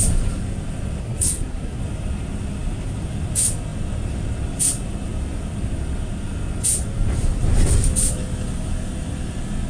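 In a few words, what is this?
bus engine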